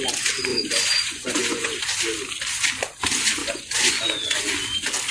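Footsteps shuffling on a sandy dirt trail about once a second, with birds calling: low wavering calls and a few short high chirps.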